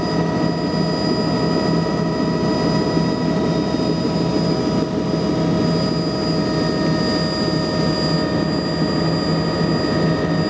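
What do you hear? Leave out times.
Bell JetRanger helicopter's turbine engine and rotors in flight, heard from inside the cabin: a steady whine of several tones over a low hum.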